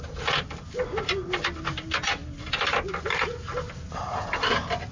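Sharp clicks and rattles of wiring and plastic parts being handled behind a truck's headlight, as the bulb's wires are fished out to be plugged in. Through the middle a faint thin tone slowly falls in pitch.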